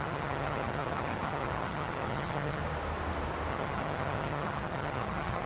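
River water running over rocky shallows, a steady even rush, with a steady low rumble underneath.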